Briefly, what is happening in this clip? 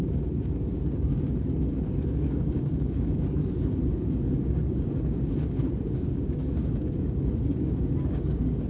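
Steady deep rumble of engines and rushing air inside the cabin of an Airbus A321 airliner descending on approach, heard from a window seat beside the wing.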